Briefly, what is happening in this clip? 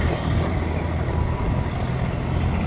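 Road traffic: vehicle engines running, heard as a steady, loud rumbling noise.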